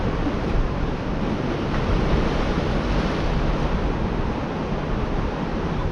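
Small ocean waves breaking and washing in, a steady rushing surf, with wind buffeting the microphone. The sound fades out near the end.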